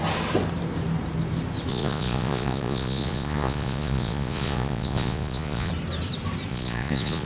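Domestic chickens peeping and clucking: a steady run of short, high, falling peeps, about two a second, over a low steady hum.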